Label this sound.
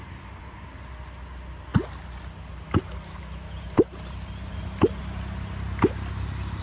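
catfish clonk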